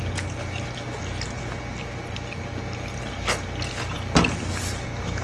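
Mouth and hand sounds of people eating with their fingers: scattered wet clicks and smacks of chewing and of fingers picking at rice, the sharpest about halfway through, over a steady low hum.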